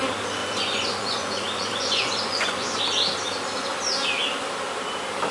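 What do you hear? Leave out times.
Honeybees buzzing in a steady hum around opened hives, with a few sharp knocks from the wooden hive boxes being handled.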